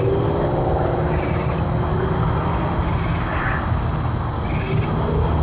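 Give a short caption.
Outdoor night ambience.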